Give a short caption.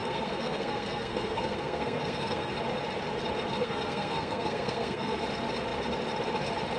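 Vintage NF industrial ceiling fan running on high speed on a solid-state speed control: a steady motor hum and whir of the blades.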